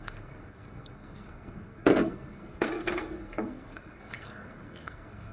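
Hand squishing raw prawns through a wet marinade of chilli powder, ginger-garlic paste and lemon juice in a glass bowl: soft squelching, with a few louder knocks about two to three and a half seconds in.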